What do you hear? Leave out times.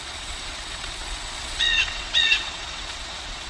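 A bird calling over and over.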